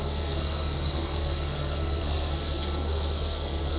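Steady low engine and road drone heard inside the cabin of a moving bus, with a faint steady high-pitched whine above it.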